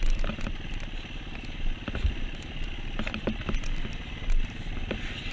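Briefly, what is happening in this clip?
Dirt bike running and rattling as it is ridden down a rough, rutted muddy trail, heard from on the bike.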